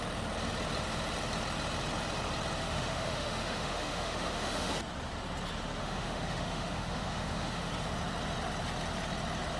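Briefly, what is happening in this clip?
Heavy diesel engine of earthmoving machinery running steadily with a low drone.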